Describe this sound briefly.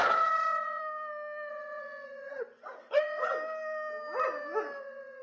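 Bernese Mountain Dog howling: a run of four long, high howls, each sliding slowly lower in pitch, separated by short pauses.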